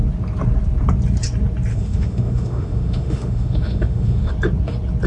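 A person chewing a bite of cheeseburger, faint and irregular, with many small wet mouth clicks.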